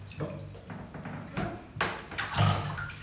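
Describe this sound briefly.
Bare feet stepping and splashing in shallow bathwater, a series of irregular splashes and sloshes in the tub.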